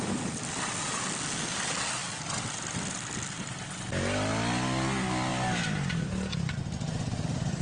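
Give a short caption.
Trials motorcycle engines running and revving in short bursts as riders pick their way through a section.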